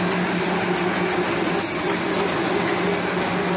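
XY-GU-27 semi-automatic napkin tissue plastic bag packing machine running with a steady mechanical hum and clatter. There is a brief high squeak, falling in pitch, about one and a half seconds in.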